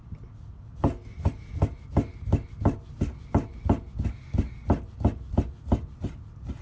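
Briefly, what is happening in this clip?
Kitchen knife chopping on a cutting board.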